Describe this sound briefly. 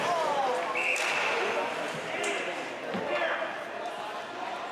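Ice hockey game sound in an indoor rink: players' and spectators' voices calling out, with sharp clacks and bangs of sticks, puck and bodies against the boards and glass.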